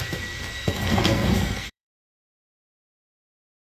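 A Byroras BE100 laser engraver cutting cardboard: a steady high whine and a low hum from the running machine, with a louder rush as the laser head moves about half a second in. The sound cuts off abruptly about halfway through.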